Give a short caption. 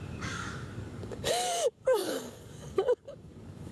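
A woman sobbing: shaky, breathy breaths.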